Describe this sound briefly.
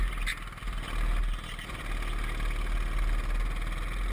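Go-kart engine running hard at racing speed, its pitch rising and falling through the corners, with steady wind rush over the onboard microphone.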